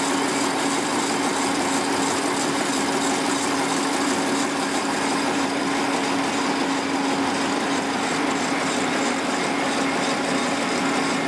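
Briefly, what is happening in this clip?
Multitec G5 web offset press running steadily at speed: a continuous mechanical hum of rollers and drive, with one strong steady low tone under it.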